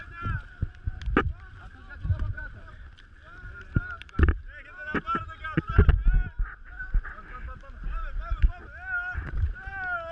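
Rafting paddles splashing and knocking against the inflatable raft in irregular strokes, with low rumbling wind and water noise on the microphone. People's voices call out over it, more so near the end.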